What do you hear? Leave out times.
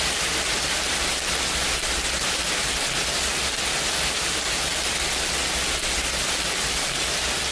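Steady rain falling on a surface.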